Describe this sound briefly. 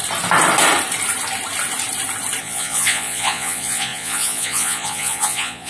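Tap water running into a kitchen sink as steel and plastic dishes are rinsed and washed by hand.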